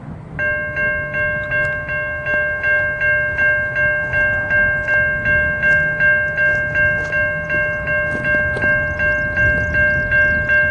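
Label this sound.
crossing bell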